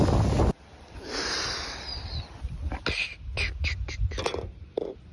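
Wind buffeting the microphone, cutting off suddenly about half a second in, followed by a run of short knocks and clicks.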